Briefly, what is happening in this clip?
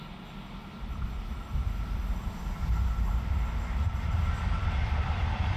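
A train drawing near on the main line.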